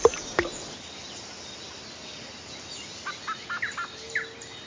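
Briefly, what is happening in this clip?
Tropical forest ambience: many birds chirping and trilling in short repeated phrases over a steady high insect drone.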